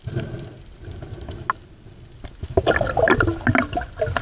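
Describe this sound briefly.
Underwater sound as a freediver swims down to the seabed.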